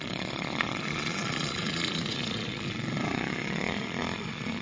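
Small engines of racing lawn tractors running as they drive past, their pitch rising and falling as they go by about two and a half to three and a half seconds in. A single sharp click about half a second in.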